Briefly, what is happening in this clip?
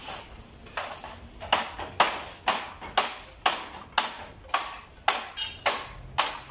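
Dry leaves being swept on a paved path with a broom.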